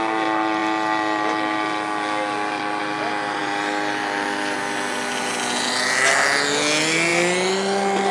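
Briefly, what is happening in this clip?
Piston engine of a large radio-controlled scale Cessna model airplane droning in flight. Its pitch sinks slowly.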